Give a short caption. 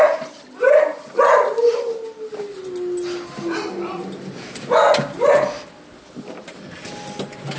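Dog barking and crying.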